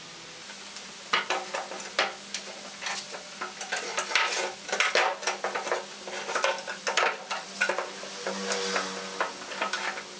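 Steel pipe clamps being set up and tightened: their metal jaws and pipes clicking and clanking against each other and the workbench, with light knocks from the wooden boards. The clicks come irregularly, thicker toward the middle and near the end.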